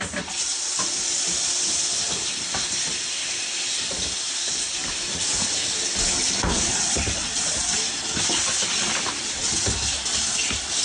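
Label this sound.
water tap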